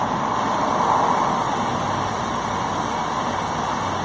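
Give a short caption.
Steady outdoor background noise with a faint low rumble that swells and eases a few times.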